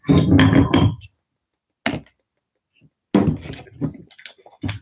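Glass hot-sauce bottle and jar being handled while sauce is shaken out: a few separate thunks and clinks, a short knock about two seconds in and a sharper one a second later, with quiet gaps between.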